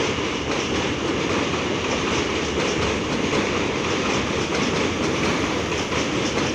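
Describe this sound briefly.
New York City Subway train running along an elevated steel track, a loud steady rumble with its wheels clattering over the rails.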